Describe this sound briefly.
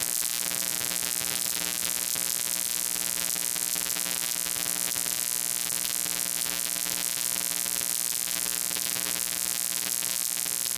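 Steady electrical buzzing hum under a loud hiss, unchanging throughout.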